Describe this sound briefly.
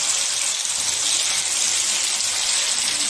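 Batter-coated paneer deep-frying in hot oil in a kadai.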